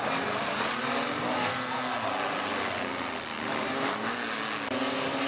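Several banger racing cars' engines running hard round the oval, their notes overlapping and rising and falling as they rev.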